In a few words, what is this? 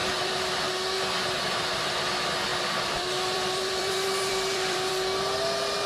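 vacuum cleaner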